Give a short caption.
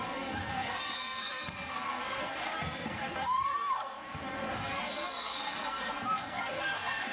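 Indoor volleyball rallies in a large gym: the ball being struck and bouncing, amid a constant mix of players' and spectators' voices calling out, with the echo of the hall.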